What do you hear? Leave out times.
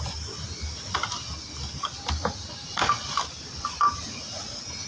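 Plastic wiring connectors on an electric bike's controller being pushed and snapped together by hand, with irregular sharp clicks and small knocks among rustling wires.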